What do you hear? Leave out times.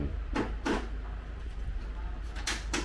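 Several sharp clicks and knocks of hardware on an aluminum sliding glass door frame as it is fitted and adjusted by hand.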